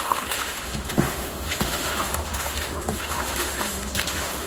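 A spoon stirring bow-tie pasta through thick cream sauce in an enamelled cast-iron pot: faint wet stirring with scattered light clicks of the spoon against the pot, one a little louder about a second in.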